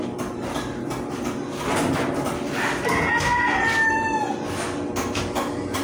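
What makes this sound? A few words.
arc welder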